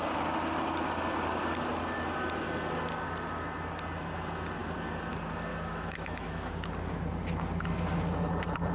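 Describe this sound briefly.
Chevrolet 305 small-block V8 in a 1988 Silverado pickup, idling steadily shortly after a cold start in freezing weather.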